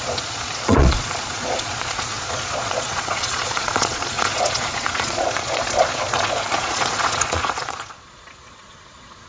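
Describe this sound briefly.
Chopped onions frying in oil in a pot, sizzling with small crackles and pops as tomato paste is stirred in with a wooden spoon.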